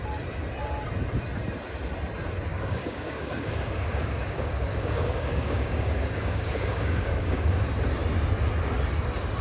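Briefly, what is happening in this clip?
Double-stack intermodal container train of well cars rolling past: a steady rumble of steel wheels on rail.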